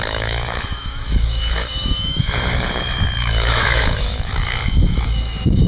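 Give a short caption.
Electric Mikado Logo 600 SE radio-controlled helicopter flying aerobatics overhead, its drive giving a steady high whine. Its rotor blades whoosh in loud sweeps several times as it manoeuvres. There is a brief low thump late on.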